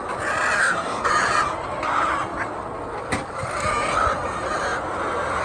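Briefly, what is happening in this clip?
A crowded flock of laying hens clucking and squawking in a steady din.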